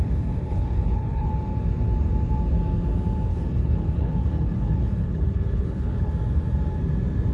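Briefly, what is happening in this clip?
Airbus A350-941's Rolls-Royce Trent XWB jet engines at takeoff thrust during its takeoff roll, heard across the airfield as a steady low rumble.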